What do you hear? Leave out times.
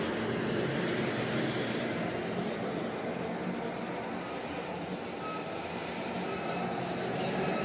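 Steady outdoor background noise, even and unbroken, with faint short high-pitched tones scattered through it.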